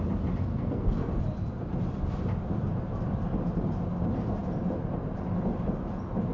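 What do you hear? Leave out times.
Tram running along the track: a steady rumble of wheels on rails and the running gear, with a few brief clicks scattered through it.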